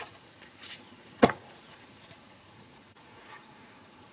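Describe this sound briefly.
Sharp, separate knocks of a hand tool striking wood.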